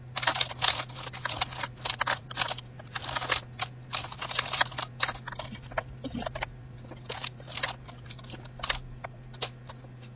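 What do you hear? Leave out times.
Typing on a computer keyboard: irregular runs of quick keystroke clicks with brief pauses between them.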